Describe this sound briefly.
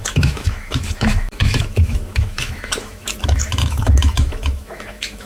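Close-miked eating sounds: wet chewing and lip smacking of rice and mutton curry eaten by hand, with fingers squishing and mixing rice on a steel plate. The sounds come as irregular clicks and soft thumps throughout.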